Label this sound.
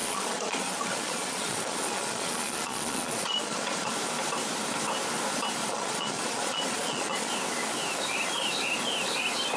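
ticking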